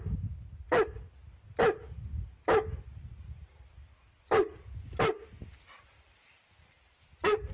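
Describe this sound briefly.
Newfoundland dog barking.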